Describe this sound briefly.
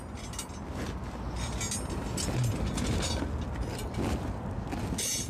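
Bent steel rebar offcuts being handled in a woven polypropylene bulk bag: a handful of sharp clinks and rustles.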